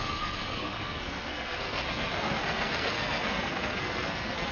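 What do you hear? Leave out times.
Passenger train coaches passing close by, their wheels running over the rails in a loud, steady rush of noise that swells and eases a little as the cars go past.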